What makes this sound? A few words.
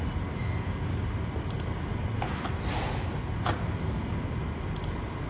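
computer mouse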